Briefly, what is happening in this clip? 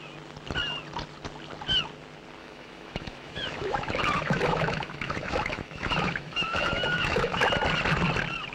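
Seabirds calling: short, hooked calls repeated in bursts of several, over the low steady hum of a boat's engine.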